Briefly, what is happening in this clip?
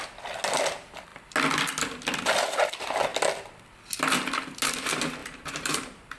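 Smooth river stones clattering into plastic flower pots as they are dropped and arranged by hand, in irregular runs of sharp clacks.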